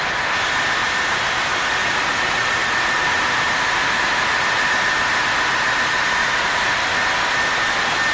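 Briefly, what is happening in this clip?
Loud, steady machinery noise of a ship's auxiliary engine room.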